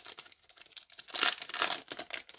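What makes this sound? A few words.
foil wrapper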